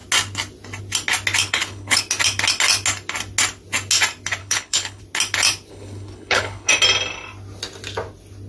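Metal spoon clinking and scraping against porcelain as ground spices are tapped off a small dish into a bowl, in rapid clinks for about six seconds. Near the end come a longer scrape and a few lighter clicks as the spice paste is stirred.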